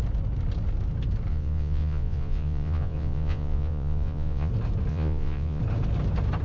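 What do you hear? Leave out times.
Road noise heard inside a car's cabin on a gravel road: a steady low rumble from the tyres, with scattered ticks of loose stones striking the car.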